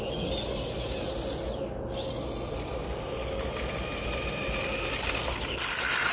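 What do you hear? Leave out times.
Motor of a radio-controlled monster truck whining, its pitch sweeping up and down as it speeds up and slows.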